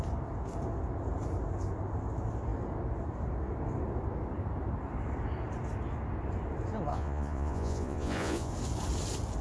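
Footsteps crunching through dry leaf litter and twigs, with steady wind rumble on the microphone. A brief vocal sound rises over it about eight seconds in.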